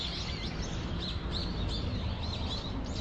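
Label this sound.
birds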